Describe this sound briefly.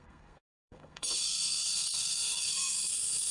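Handheld sonic vibrating device running with its tip pressed against an ultrasonic probe.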